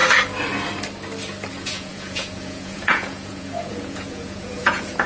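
A few light clicks and taps of a metal spoon against a clay cooking pot. The sharpest click comes about two and a half seconds in and a short cluster comes near the end, over a faint steady hum.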